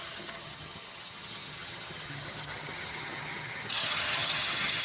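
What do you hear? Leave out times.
Model railway running: a steady low mechanical hum under a noisy hiss.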